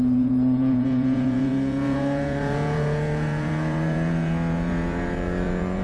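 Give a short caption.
Spec Miata race car's four-cylinder engine heard from inside the cockpit. It holds steady at high revs.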